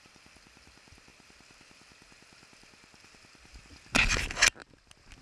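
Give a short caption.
A steady, faint rush of flowing river water.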